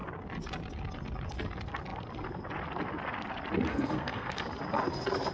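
Car on the move, heard from inside with the side window, steady road noise with scattered light knocks and rattles. A faint high, steady whine joins about halfway as the car enters a road tunnel.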